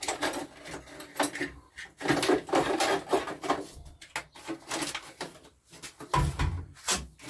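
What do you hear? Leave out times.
Rummaging through a box of parts: irregular clattering and knocking of objects being moved and set down, in quick clusters with short pauses.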